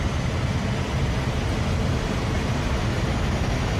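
Steady flight-deck noise of an Airbus A320 on final approach: an even rushing hiss with a low rumble underneath.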